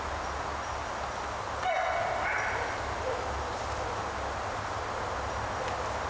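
A hunting dog gives one short bark about one and a half seconds in, followed half a second later by a fainter one.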